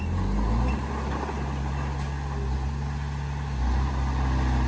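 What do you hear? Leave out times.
Heavy diesel earthmoving engine running under varying load, its speed rising and falling several times as the machine works.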